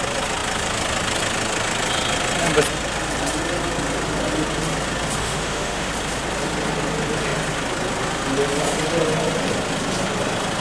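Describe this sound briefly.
Street ambience: a motor vehicle engine running, with indistinct voices of people nearby.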